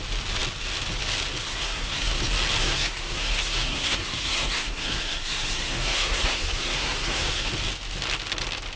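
Heavy rain falling on a car's roof and windshield, heard from inside the cabin as a dense steady hiss, over a low steady rumble.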